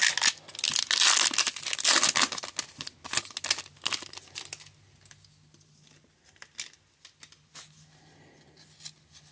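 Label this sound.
card pack wrapper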